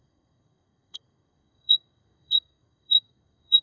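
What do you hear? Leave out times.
White-headed munia calling: one short high note.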